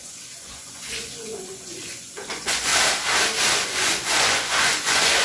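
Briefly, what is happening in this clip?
Long-handled scrub brush scrubbing a wet, soapy shag rug on a tile floor.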